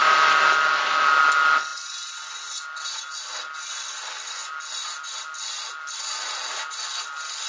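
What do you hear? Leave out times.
Wood lathe running while a turning gouge cuts a spinning wooden vase blank: a steady whine under the scraping hiss of the cut, broken by many brief gaps as the tool lifts.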